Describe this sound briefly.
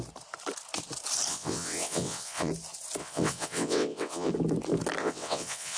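Foam pipe-insulation tubes being handled and fitted over PVC pipe by gloved hands: irregular rustling and rubbing with scattered light clicks and knocks.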